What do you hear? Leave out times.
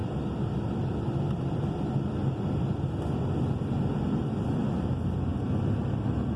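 Steady road and engine noise of a car, heard from inside while it drives.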